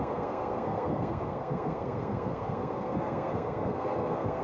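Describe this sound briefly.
Passenger train running along the line, heard from inside a carriage: a steady rumble and rattle of wheels on rails.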